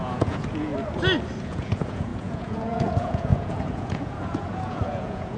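Football players on an artificial-turf pitch: one shouts "Sì!" about a second in, amid running footsteps and scattered sharp knocks of the ball being kicked, the loudest a little before three and a half seconds in.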